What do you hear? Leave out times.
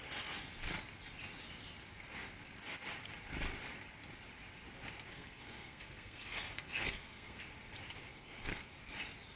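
Small garden songbirds giving thin, high-pitched calls.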